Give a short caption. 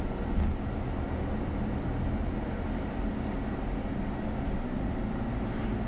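Cabin sound of a Scania CNG articulated city bus with a ZF Ecolife automatic gearbox on the move: a steady low engine and drivetrain hum under road noise.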